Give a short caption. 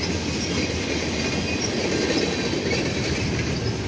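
Mixed freight train cars rolling past close by: a steady rumble of steel wheels on the rails with clacking and a faint high wheel squeal.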